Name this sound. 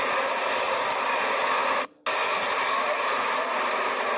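noise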